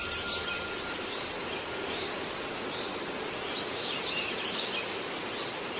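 A steady, even hiss-like noise, with faint wavering high tones drifting through it now and then.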